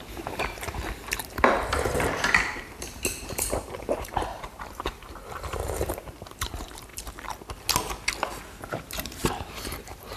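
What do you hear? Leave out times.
Close-miked eating by several people: irregular chewing, biting and slurping of noodles and stew broth, with short clicks of chopsticks and spoons against dishes.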